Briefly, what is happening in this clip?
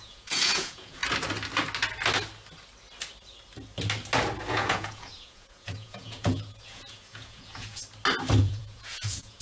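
Plastic clicks, knocks and rattles of a Razer BlackWidow Ultimate mechanical keyboard being handled as its top case is separated from the switch plate and the parts are set down.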